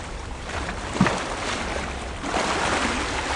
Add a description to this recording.
Sound of the waves, Small port, Pat tide dock, Zoom H6 +Rode NT4